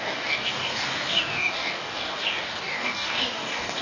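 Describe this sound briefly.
Small birds chirping.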